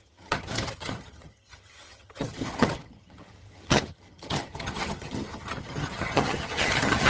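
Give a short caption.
Footsteps climbing old wooden stairs: irregular knocks and scuffs.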